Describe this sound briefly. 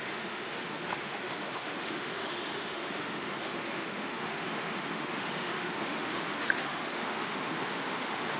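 Steady rushing outdoor background noise, with a constant thin high tone and a few short, high, rising chirps scattered through it.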